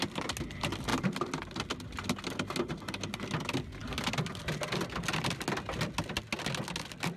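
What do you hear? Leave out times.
Hailstones about an inch across pelting a car's windshield and body, heard from inside the car: a dense, continuous clatter of hits, hard enough to crack the windshield.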